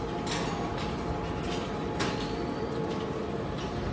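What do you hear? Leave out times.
Industrial waste shredding line running: a steady, dense mechanical din with a constant hum.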